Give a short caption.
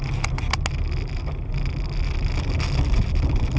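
Steady low rumble of a moving car's engine and road noise.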